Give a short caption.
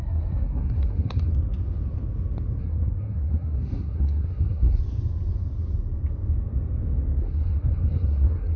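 Steady low rumble inside a moving car's cabin: engine and tyres on the road.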